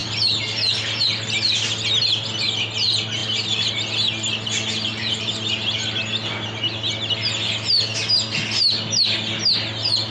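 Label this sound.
chick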